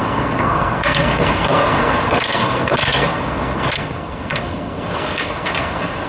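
Ratchet wrench clicking in short strokes as the tie-rod end's nut is run down onto the steering knuckle. The strokes come in bursts and stop about three and a half seconds in, leaving only a few faint clicks.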